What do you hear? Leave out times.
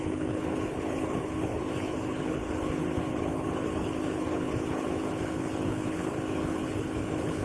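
Tow boat's engine running steadily at towing speed, over the rush of the churning wake.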